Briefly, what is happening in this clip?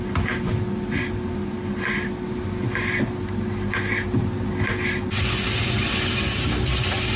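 Kitchen knife cutting onion and garlic on a bamboo cutting board: irregular single knocks of the blade on the board.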